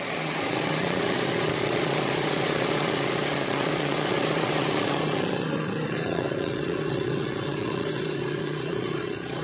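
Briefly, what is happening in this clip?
Electric sewing machine stitching steadily during hand-guided embroidery.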